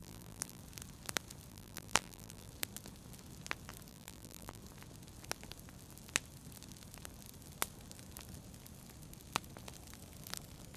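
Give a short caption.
Wood fire crackling in a fireplace.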